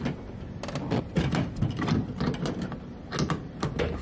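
Irregular plastic clicks and knocks as a battery charger's plug and cord are handled and pushed into a wall outlet.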